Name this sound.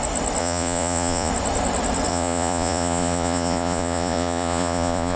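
insects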